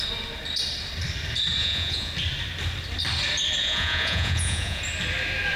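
Basketball game in a gym: sneakers squeak repeatedly on the court, the ball knocks a couple of times, and faint voices are heard.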